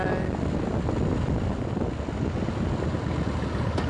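Steady wind rush and buffeting on the microphone of a phone held up on a moving motorcycle, mixed with engine and road noise.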